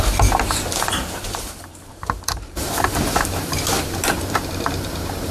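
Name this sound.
handling noise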